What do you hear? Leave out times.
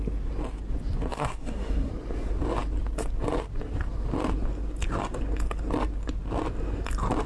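Close-up biting and chewing of powdery shaved ice.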